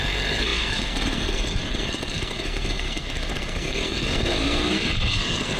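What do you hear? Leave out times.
Trials motorcycle engine running at low speed, revving up and dropping back again and again as it is blipped through an observed-trials section, with a few sharp knocks along the way.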